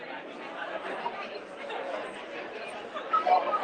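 Many people talking at once in a room, a steady hubbub of overlapping conversations with no single voice standing out, a little louder near the end.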